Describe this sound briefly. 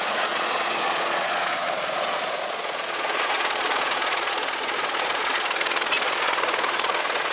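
Police helicopter flying low and coming in to land close by, its rotor and turbine running loud and steady.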